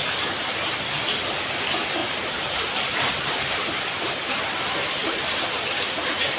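Heavy rain pouring steadily, a dense even hiss of drops striking wet paving and roofing.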